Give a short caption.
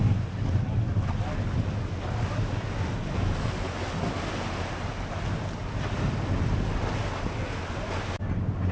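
Wind buffeting the microphone over the rush of water from a steamship underway.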